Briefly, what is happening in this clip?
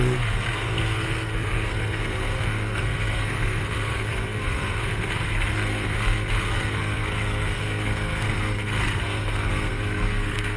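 Sport motorcycle engine under way, with wind noise on the helmet microphone.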